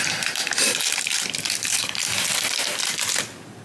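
Foil-lined plastic blind-bag packet crinkling as it is opened by hand: a rapid run of crackles that stops suddenly about three and a half seconds in.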